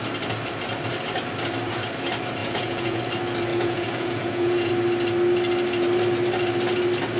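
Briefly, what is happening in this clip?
Tractor engine running steadily under load while pulling a Kromexim tine stubble cultivator through dry soil, with a constant clatter and rattle from the cultivator's steel frame and tines.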